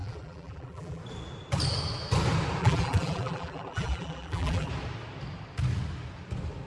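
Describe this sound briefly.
Volleyballs being struck by hands and bouncing on a wooden sports-hall floor, a string of sharp irregular slaps and thuds that ring in the hall, with short high squeaks of shoes on the floor.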